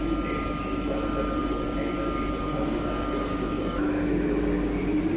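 Regional train running at a station platform: a steady hum with a constant thin whine over background noise. The whine stops about three and a half seconds in.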